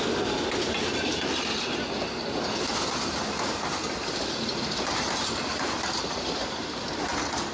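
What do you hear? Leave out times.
Abu Qir line passenger train rolling past close by, its wheels clacking over the rail joints in an uneven run of clicks.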